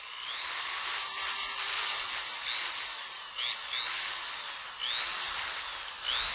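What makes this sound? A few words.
noise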